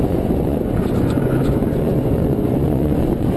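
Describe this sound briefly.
Daihatsu Charade G102 driven hard on a course, its engine revving up and dropping back several times under a heavy rush of wind and road noise.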